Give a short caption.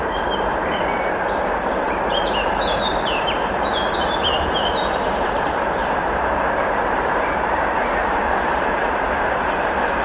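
A VL80t electric locomotive hauling a freight train approaches from a distance: a steady rumble and hiss that slowly grows louder. Birds chirp throughout.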